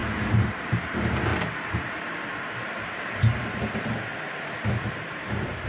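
Handling noise from a moving camera: soft, irregular low thumps and two sharp clicks over a steady hiss.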